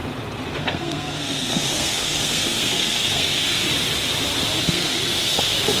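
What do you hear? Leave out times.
Steam locomotive venting steam.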